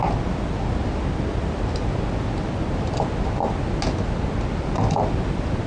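A few light, sharp clicks and knocks, scattered over several seconds, from hands handling a vacuum tube in its socket on a rack preamp's circuit board, over a steady faint hiss.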